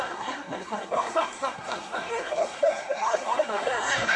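An audience laughing: many people chuckling at once.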